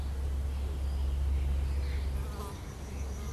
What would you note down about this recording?
Birds, insects and various aircraft. Recorded on a Zoom H2n.